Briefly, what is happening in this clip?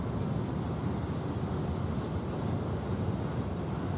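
A train approaching along the line, heard as a steady, even rumbling noise.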